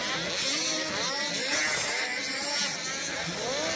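Several two-stroke race snowmobiles revving on a snocross track, their engine pitch rising and falling again and again as they accelerate and back off over the jumps.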